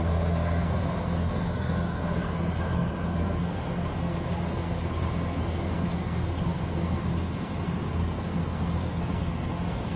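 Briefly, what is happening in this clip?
Kubota DC-105X rice combine harvester's diesel engine running steadily under load as it works.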